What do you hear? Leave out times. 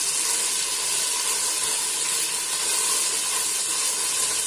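Oil sizzling steadily in a steel pot as green chillies, mint, coriander, onion and ginger-garlic paste fry, stirred with a silicone spatula.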